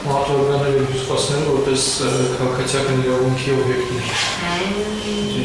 Yerevan, Arménie - Hotel receptionist
The One Way hostel is a cheap and extremely friendly hostel, in the center of Erevan called Kentron, only five minutes to walk to the Republic square. It’s good for backpackers. During this late evening, a concert is occurring on Charles Aznavour square. The friendly receptionist is explaining the day to the substitute doing the night.